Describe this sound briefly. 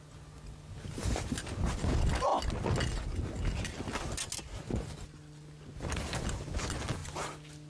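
Shaolin double hook swords swung through the air in bursts of quick whooshing passes, with cloth snapping and the odd thud, over a low steady hum.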